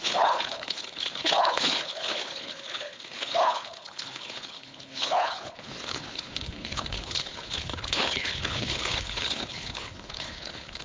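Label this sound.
dog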